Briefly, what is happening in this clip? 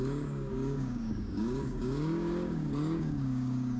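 Turbocharged KA24DE inline-four of a Nissan 240SX heard from inside the cabin, revving up and down in quick repeated blips.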